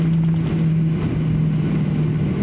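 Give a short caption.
Boeing 737-800's CFM56 engines heard from inside the cabin, running steadily at taxi power.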